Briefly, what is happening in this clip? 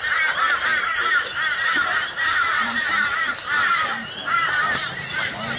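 Many birds calling at once: a dense, unbroken chorus of short, overlapping calls.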